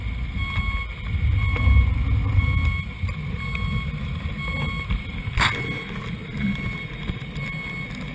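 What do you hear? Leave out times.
Sound modules of radio-controlled model trucks.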